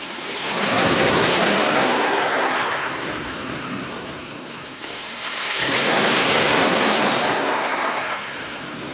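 Ocean waves washing in and drawing back, twice, each a slow swell of hissing surf that fades away.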